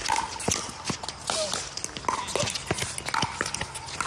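Pickleball rally: a string of sharp pops as paddles strike the hollow plastic ball and the ball bounces on the hard court, about a dozen knocks at uneven spacing.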